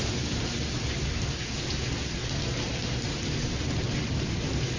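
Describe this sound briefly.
Steady rain falling, with a low rumble of thunder underneath.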